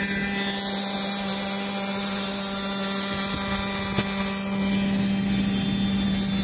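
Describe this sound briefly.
Stock Blata pocket bike's small engine running at high revs at a steady pitch, holding about 40 mph, heard over car road and wind noise.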